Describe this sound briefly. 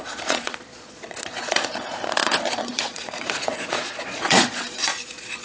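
Cardboard inserts and paper leaflets of a Samsung Galaxy Note 5 retail box being handled: scattered sharp clicks and taps of the cardboard, with stretches of paper rustling and crinkling. A faint steady hum runs underneath.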